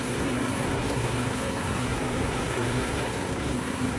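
A 2014 Ford Focus's four-cylinder engine idling steadily with a constant hum, while its evaporative purge valve hose is disconnected for a vacuum-leak test.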